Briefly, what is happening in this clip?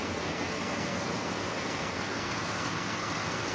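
Loud, steady din of a ship's engine room with its engines and machinery running.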